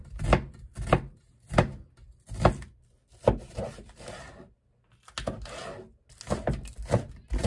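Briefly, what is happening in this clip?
Kitchen knife chopping food on a wooden cutting board.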